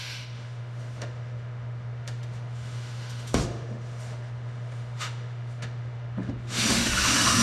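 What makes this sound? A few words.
drill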